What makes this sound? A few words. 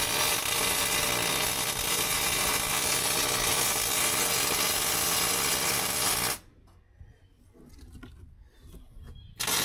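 welder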